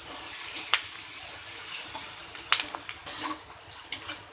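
Chopped onions sizzling faintly in oil in a metal kadai while a metal spatula stirs them, with a few sharp scrapes and taps of the spatula against the pan about a second in, near three seconds and just before the end.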